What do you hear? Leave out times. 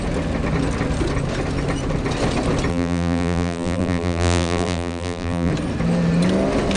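Off-road rally car's engine running under load, its revs rising and falling as it drives over rough grass, with scattered knocks and rattles from the bodywork over bumps and steady wind and road noise.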